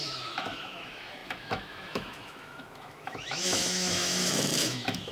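Socket wrench on a long extension bar working at a car battery's hold-down bolt: scattered metal clicks and knocks, and two longer rasping ratchet sounds, one at the start and a louder one about three and a half seconds in.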